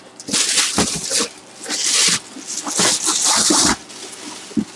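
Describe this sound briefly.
Cardboard box and its packaging being handled.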